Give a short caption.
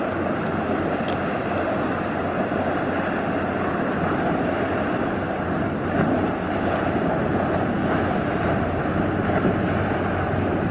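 Engine of a small steel workboat passing close by.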